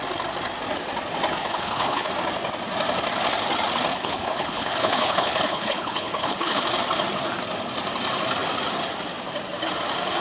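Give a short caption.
Class 37 diesel locomotive's English Electric 12CSVT V12 engine working under power as it pulls a passenger train away.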